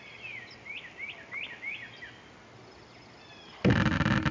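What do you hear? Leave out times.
A songbird singing over and over, each phrase a quick run of high descending chirps.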